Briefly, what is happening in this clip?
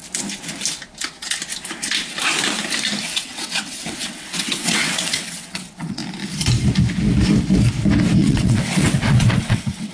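Irregular clicks, scrapes and knocks of hand work close to the microphone, with bouts of low thudding and rumbling.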